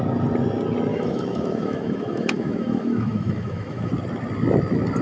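Motor vehicle engines in road traffic drone steadily, with wind rushing over the microphone of a moving bicycle. A single sharp click comes about two and a half seconds in.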